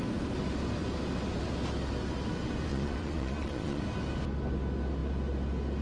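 Loud, steady drone of a hurricane hunter aircraft's engines heard inside the cabin, a deep hum under a dense rush with a few thin steady whines on top. About four and a half seconds in, the highest hiss drops away.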